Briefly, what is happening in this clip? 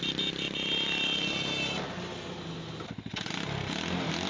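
Small gasoline engine of a mini Jeep running off-road over grass and mud, revving up and down over and over as the throttle changes.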